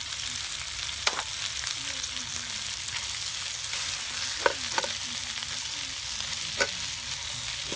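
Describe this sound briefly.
Sliced pork belly stir-frying with basil and chili in a nonstick pan: a steady sizzle, with a metal spatula clicking and scraping against the pan many times.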